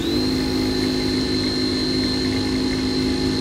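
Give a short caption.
Philips electric mini chopper's motor whirring steadily as it grinds dry chocolate biscuits to powder, run in three bursts.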